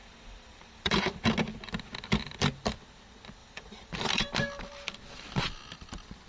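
Clicks and plastic clatter of a DVD being handled and loaded into a computer's disc drive tray, a string of separate knocks with the loudest about four seconds in.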